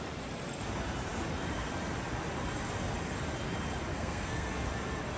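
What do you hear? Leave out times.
Busy city street ambience: a steady low rumble of road traffic.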